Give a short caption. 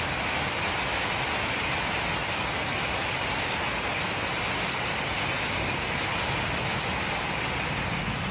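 Strong storm wind blowing, buffeting the microphone with low rumbling gusts over a steady rushing hiss.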